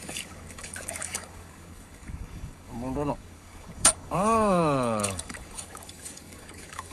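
Spear jab at an octopus in shallow reef water, heard as one sharp click just before halfway, over faint water and handling sounds. It is followed by a man's drawn-out wordless exclamation of about a second, falling in pitch.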